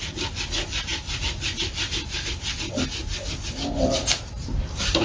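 Damp board-eraser sponge, a magic-eraser-like pad, scrubbing a wet silk-screen stencil to clean chalk paste off it. It makes a faint, rhythmic rubbing of about five strokes a second, with a couple of slightly louder strokes near the end.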